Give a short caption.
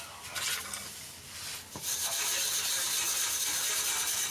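Small wire brush scrubbing the bare metal of an exhaust flange with quick back-and-forth strokes, cleaning off the old gasket surface.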